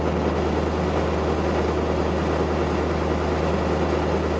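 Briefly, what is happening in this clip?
2011 Ford F-350's 6.7-litre Power Stroke V8 turbodiesel idling steadily at about 1,000 rpm while warming up after a cold start at −30 °C, heard from inside the cab.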